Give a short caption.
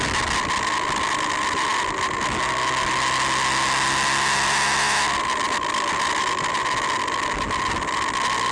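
Motorcycle engine running while riding, under loud wind rush on the microphone. The engine note changes pitch a few times as the throttle and gears change through the bends.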